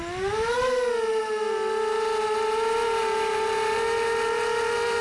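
QAV250 quadcopter's brushless motors and propellers spinning up for takeoff, heard close-up from the drone itself. The whine rises in pitch through about the first second, then holds steady as it flies.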